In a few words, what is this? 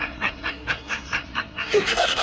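laughter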